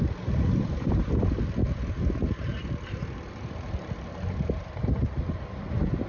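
Wind buffeting the microphone of a moving rider: an uneven low rumble with irregular gusts.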